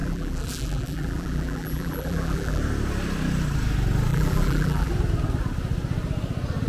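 A motor vehicle's engine running close by, its low rumble swelling to a peak in the middle and then easing, with a steady fast pulsing toward the end.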